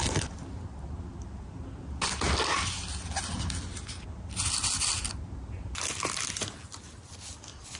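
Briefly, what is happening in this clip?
Plastic packaging and thin disposable plastic gloves crinkling and rustling as the items are handled.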